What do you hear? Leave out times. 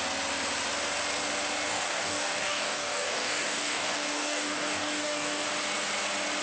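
Isuzu Giga trucks' diesel engines pulling up a steep hill under heavy load.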